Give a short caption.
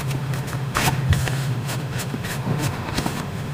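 A 14 cm square of origami paper being handled and folded by hand.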